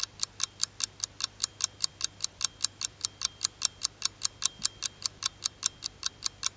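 Rapid, even ticking, about five short ticks a second, stopping abruptly near the end.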